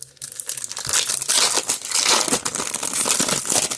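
A foil-wrapped 1994 Topps Stadium Club baseball card pack being torn open, its wrapper crinkling and crackling. The crackle starts about half a second in and keeps up densely until near the end.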